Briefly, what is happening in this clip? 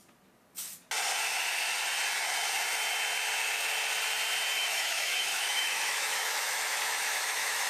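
Drybar Double Shot Oval blow-dryer brush running with a steady whir of its fan and blown air as it is drawn through a section of hair.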